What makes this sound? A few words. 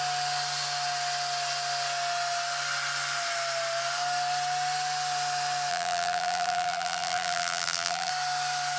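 pneumatic polisher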